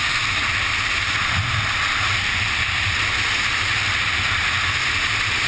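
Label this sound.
wind noise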